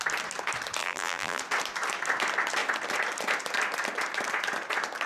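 Audience applause: a steady patter of many hands clapping.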